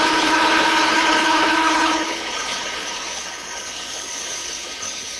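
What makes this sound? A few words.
train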